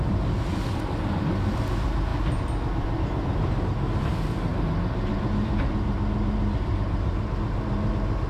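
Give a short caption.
A fishing boat's engine runs steadily under way, mixed with water rushing along the hull in rough seas.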